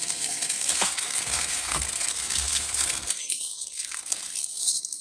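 Cubed dongchimi radish being tossed in red pepper seasoning by a hand in a plastic glove: the glove crinkles and the wet, coated radish pieces squish and shift against each other. It gets quieter a little past halfway.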